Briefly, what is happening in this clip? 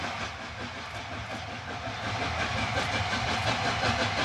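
LNER A4 Pacific No. 60007's three-cylinder steam exhaust beating rapidly as the locomotive approaches under steam, growing steadily louder.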